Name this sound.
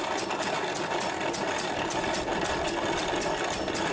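steam engine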